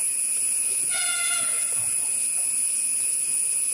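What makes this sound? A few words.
dhole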